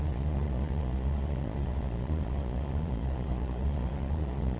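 Running noise of a local electric train heard from inside the passenger cabin: a steady low rumble of the wheels and motors while the train moves along at speed.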